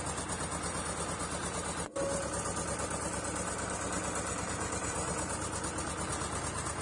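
Road roller's diesel engine running steadily with an even, pulsing throb. The sound cuts out briefly about two seconds in.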